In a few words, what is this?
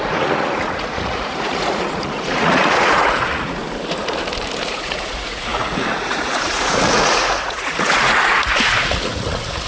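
sea waves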